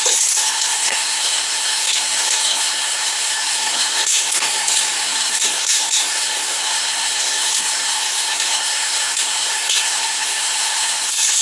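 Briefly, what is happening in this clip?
Hands working on a sheet-metal fluorescent light fixture and its wiring.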